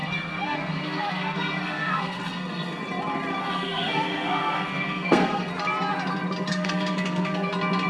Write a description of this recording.
Descending the steps of the shrine to where the floats are assembled.